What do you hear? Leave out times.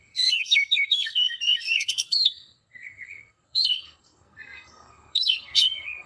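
Oriental magpie-robin singing loudly and continuously.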